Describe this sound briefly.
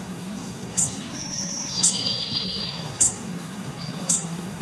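Small birds chirping.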